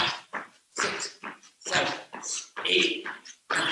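A man counting jumping-jack repetitions aloud, about one number a second.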